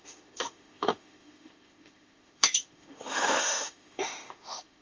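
Ramen being eaten with chopsticks: a few light clicks of chopsticks and bowls, then a slurp of noodles about three seconds in, with a softer one just after.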